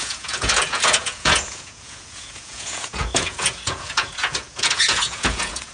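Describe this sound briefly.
Aluminium step ladder clattering, knocking and scraping as it is handled and pulled out through a trailer doorway, with rustling between the knocks.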